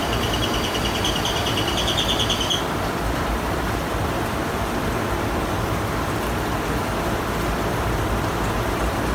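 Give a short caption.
Steady background hiss and low hum of a fish shop's counter area.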